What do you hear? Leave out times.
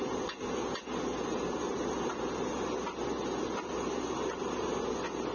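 Truck-mounted borewell drilling rig running: the engine and air compressor drone steadily while the down-the-hole hammer pounds away in the borehole.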